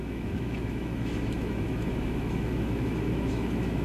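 Steady low rumble and hum of background room noise, even throughout with no speech.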